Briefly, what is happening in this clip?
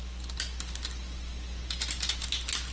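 Computer keyboard typing: five short bursts of keystrokes with pauses between them, over a faint steady low hum.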